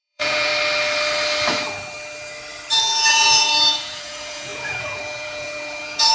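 Cutter spindle of a Woodmaster WM-NC600 CNC dovetail-joint machine machining wood: a steady high whine, growing louder in three cutting passes, about half a second in, around three seconds in and near the end.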